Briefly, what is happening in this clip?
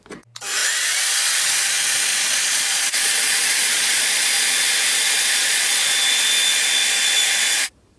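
Scroll saw cutting through aluminium plate: a steady, high-pitched cutting noise in two long stretches, each starting and stopping abruptly.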